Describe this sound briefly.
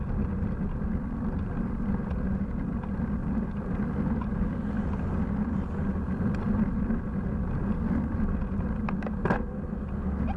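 Steady wind and road noise picked up by a handlebar-mounted bike camera as the bicycle rolls along.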